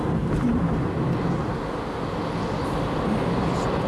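Steady road and engine noise of a moving car, heard from inside the cabin. There is a brief click just after the start.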